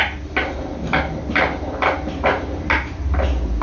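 Light, evenly spaced clicks, about two a second, like ticking.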